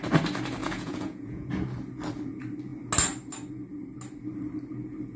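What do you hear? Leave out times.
Fluted round metal dough cutter being handled against a granite countertop.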